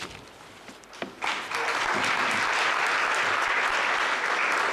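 Audience applauding: a few scattered claps at first, then from about a second and a half in the whole audience joins in with steady, loud applause.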